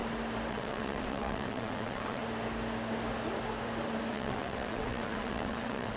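Cabin noise of an Ichibata Electric Railway 5000-series electric train under way: a steady rumble from the wheels and running gear with a constant low hum.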